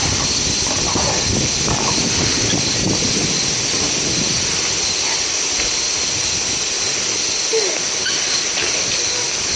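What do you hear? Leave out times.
Outdoor background of insects chirring steadily at a high pitch, with a few low muffled bumps now and then.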